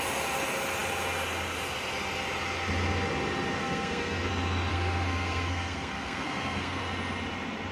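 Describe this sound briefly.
Passenger train coaches rolling along the platform track as the train pulls out, with wheel squeal whining over the rolling noise.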